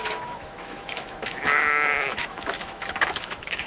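A lamb bleats once about halfway through, a single wavering call lasting under a second.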